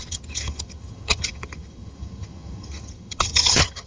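Cardboard basketball trading cards being flicked through by hand: light scattered rustles and ticks, then a louder swish of cards sliding against each other about three and a half seconds in.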